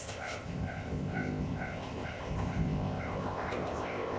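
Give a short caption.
Ichibata Electric Railway electric train approaching and running past on the track.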